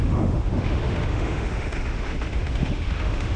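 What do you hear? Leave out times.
Wind rumbling on a helmet-mounted camera's microphone during a fast downhill mountain-bike descent, with frequent knocks and rattles from the bike and tyres on loose dirt and rocks.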